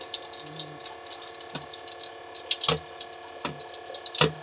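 Cumin seeds crackling in hot oil in a kadai: irregular sharp pops, a few louder ones in the second half, over a faint steady hum.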